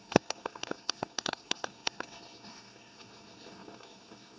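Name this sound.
knocks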